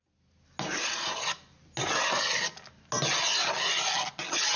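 Rasping, scraping noise in four separate stretches, each starting abruptly, the last and longest running for about a second and a half.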